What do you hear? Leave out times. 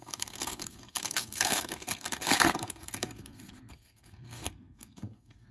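Foil wrapper of a Panini Contenders football card pack being torn open and crinkled.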